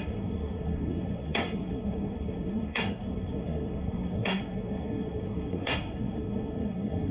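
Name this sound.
metronome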